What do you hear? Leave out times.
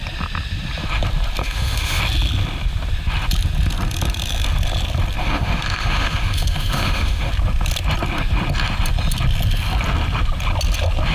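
Irregular knocks, clicks and rattles of footsteps and metal safety gear on a suspended wooden-plank bridge of a treetop ropes course, over a steady low rumble from the body-worn camera moving.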